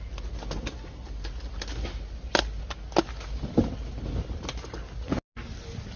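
Ripe bell peppers being snapped off the plants by hand and put into a wicker basket: a few sharp snaps and knocks among rustling leaves, three of them louder in the middle.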